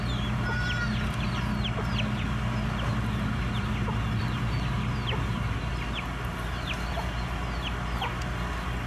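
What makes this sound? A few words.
bird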